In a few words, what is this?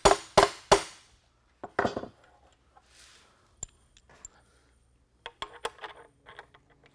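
hammer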